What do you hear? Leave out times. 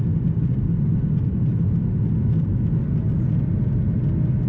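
Steady drone of engine and airflow noise heard inside the cabin of a Boeing 737-900ER from a seat over the wing, its CFM56-7B turbofans at climb power shortly after takeoff.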